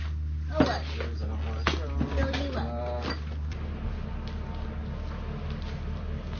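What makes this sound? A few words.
mechanical hum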